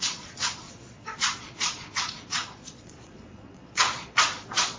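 Chef's knife chopping spring onions on a wooden cutting board: sharp, even knocks of the blade against the board, about three a second, with a brief pause a little past two and a half seconds in before the chopping resumes.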